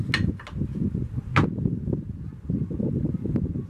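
A few sharp clicks and knocks as whetstones and small items are handled and set down on a wooden workbench, the loudest about one and a half seconds in, over a steady low rumble.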